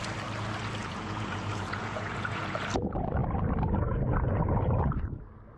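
Creek water rushing over rocks and through a sluice box set in the current. A little past halfway the rush turns louder and duller for about two seconds, then drops away near the end.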